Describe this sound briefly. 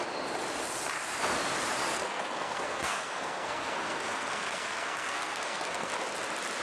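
A dense, continuous crackle of Lunar New Year firecrackers and fireworks going off, hundreds of rapid bangs running together.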